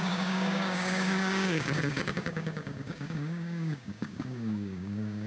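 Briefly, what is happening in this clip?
Rally cars at full speed on a stage, engines revving up through the gears with the pitch climbing and dropping at each shift.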